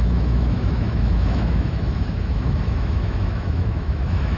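Steady low rumble of a car driving through deep floodwater, heard from inside the cabin.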